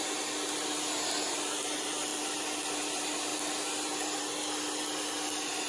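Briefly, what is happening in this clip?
Hand-held hair dryer running steadily.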